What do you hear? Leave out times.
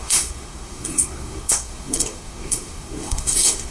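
Plastic wrapping of an L.O.L. Surprise ball being picked at and peeled by hand, giving scattered sharp crackles and snaps.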